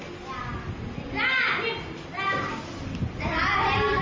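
Young children's voices: short high calls and chatter, growing louder and busier near the end.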